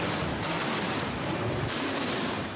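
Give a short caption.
A vehicle engine running steadily.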